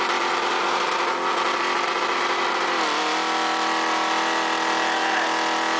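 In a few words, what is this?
buggy engine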